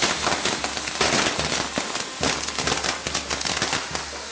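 Fireworks on a castillo, a scaffolding fireworks tower, going off in a dense, continuous rattle of crackles and small bangs.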